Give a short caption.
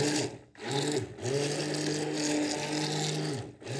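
Electric hand blender running in a steel pot of yogurt and milk, mixing lassi.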